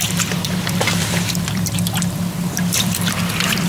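Water trickling and dripping into a rocky tide pool as it is poured from a kelp stalk and scooped by hand, with small splashes and drips. Under it runs a steady low motor hum with an even pulse.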